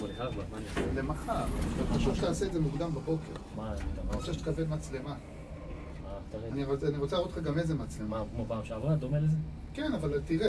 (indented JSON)
{
  "title": "Martin Buber St, Jerusalem - Elevator 2 at Bezalel Academy of Arts and Design",
  "date": "2019-03-25 15:50:00",
  "description": "Elevator (2) at Bezalel Academy of Arts and Design.\nSome people talking, Arabic and Hebrew.",
  "latitude": "31.79",
  "longitude": "35.25",
  "altitude": "811",
  "timezone": "Asia/Jerusalem"
}